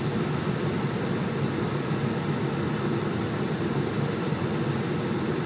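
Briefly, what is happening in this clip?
Steady low rumble of a vehicle driving slowly, heard from inside the cab: engine and road noise with no sharp events.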